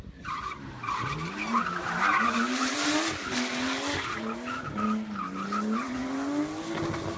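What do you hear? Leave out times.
Nissan C33 Laurel's turbocharged RB25DET straight-six revving up and down through a drift, with its rear tyres skidding.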